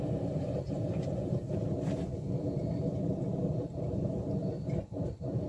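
Forge running with a steady low roar, dipping briefly a few times.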